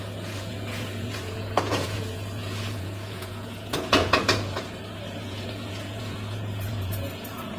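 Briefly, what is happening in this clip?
A spatula stirs chicken pieces in thick masala in a metal kadai, scraping and knocking against the pan at irregular moments, over a light sizzle of frying.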